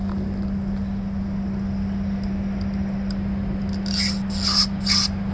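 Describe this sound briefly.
Aerosol brake cleaner sprayed through a small-engine carburetor's passages through a straw, in short hissing bursts.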